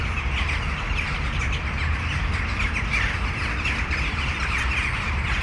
Ogród Branickich, Jana Kilińskiego, Białystok, Polsko - flock of jackdaws
A huge flock of jackdaws sitting in the trees in the garden of Branicki castle in Bialystok.